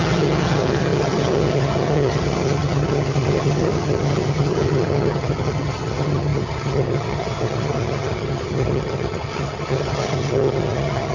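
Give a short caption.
Motorcycle engine running and wind on the microphone while riding, heard from the bike itself.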